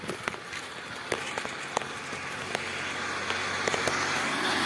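Bicycle clicking and rattling over a rough village road, with an oncoming motor vehicle's engine growing steadily louder over the second half.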